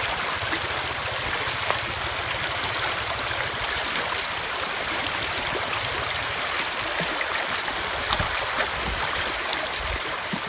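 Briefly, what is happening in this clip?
Shallow mountain creek running steadily over cobbles and stones.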